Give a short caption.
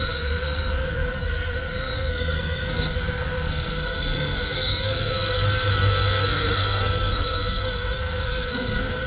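Eachine E129 micro RC helicopter flying.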